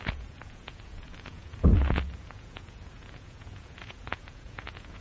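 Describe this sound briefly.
Irregular sharp clicks and crackles.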